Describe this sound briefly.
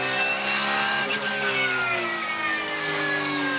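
Porsche 992 GT3 Cup car's 4.0-litre flat-six racing engine at full race pace, heard from inside the cockpit.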